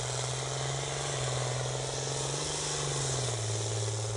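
John Deere 4450 tractor's turbocharged six-cylinder diesel running hard under load while pulling a sled. Its steady note rises slightly about a third of the way in, then drops back and holds.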